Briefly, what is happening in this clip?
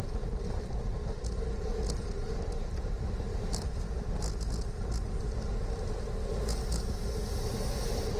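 Steady wind rush and road rumble on a GoPro mounted on a racing bicycle ridden at speed, with scattered short clicks.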